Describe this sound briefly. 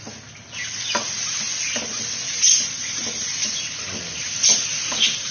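Sisig mixture sizzling in a nonstick frying pan as it cooks down with mayonnaise, while a spatula stirs it, with sharp taps and scrapes of the spatula against the pan.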